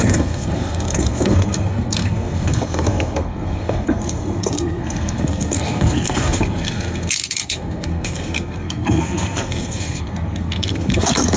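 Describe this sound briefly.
A snap-off utility knife scraping and slicing along the taped seams of a cardboard box, in short scratchy strokes, with the box being handled and turned.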